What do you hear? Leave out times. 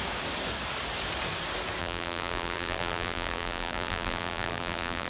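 OO-gauge model Inter-City 125 train running on sectional track, its wheels and motor making a steady rushing rattle with a low rumble underneath.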